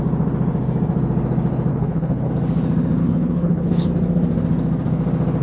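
Construction jackhammering, a steady low rumble with a fast even pulse that swells a little in the middle. A short high click about four seconds in.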